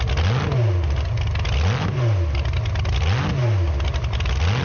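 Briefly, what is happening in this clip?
T-bucket hot rod engine running and revved up and down over and over.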